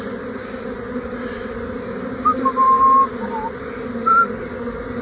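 Steady hum of a honey bee swarm on the move into a swarm trap box. A few short whistled notes come about two to four seconds in.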